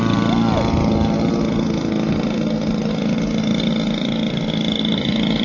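Large RC model airplane's engine running loud and steady at takeoff power on its takeoff run.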